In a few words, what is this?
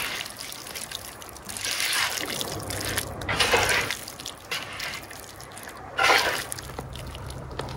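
food mixing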